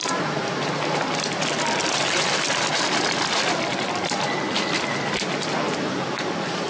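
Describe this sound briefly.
Outdoor ambience: a steady hiss with scattered light crackles and a few sharp clicks, and a brief thin whistle-like tone a little before the loudest click.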